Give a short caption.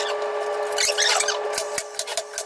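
Nail gun firing into wood crown molding: a series of short, sharp clicks.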